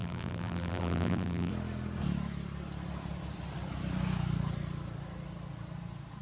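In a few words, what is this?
vehicle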